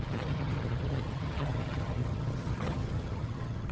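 Wind buffeting the microphone as a low, steady rumble, broken by four brief knocks spaced about a second apart.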